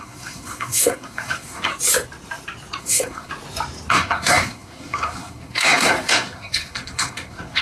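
Hand floor pump worked in strokes about once a second, pushing air into a tubeless road tire whose bead will not seat, with a louder clatter about five and a half seconds in.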